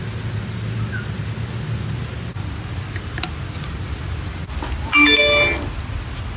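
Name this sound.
bicycle bell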